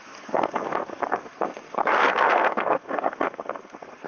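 Wind buffeting the microphone in irregular gusts and crackles, loudest about two seconds in.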